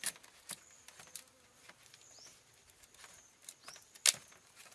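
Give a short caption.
Near-quiet room tone with sparse faint clicks and taps of a kitchen knife cutting pumpkin against a woven bamboo tray.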